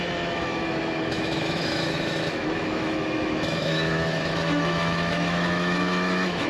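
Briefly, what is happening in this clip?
Two-stroke Kawasaki Ninja motorcycle engine running under the rider.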